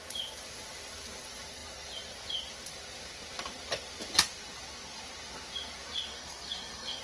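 A metal measuring cup clinks against a frying pan as cottage cheese is scooped out, two sharp knocks just before and about four and a half seconds in. Short high chirps, mostly in pairs, sound on and off over a steady background hiss.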